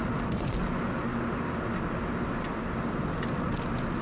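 Car driving, heard inside the cabin: a steady low road and engine rumble, with a few light clicks or jingles over it.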